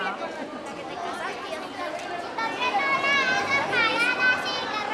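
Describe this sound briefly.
Several voices talking at once.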